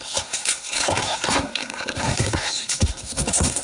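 A run of knocks, clacks and thumps from the phone being handled and bumped close to the microphone, the heaviest thumps near the end, with a few brief vocal sounds in between.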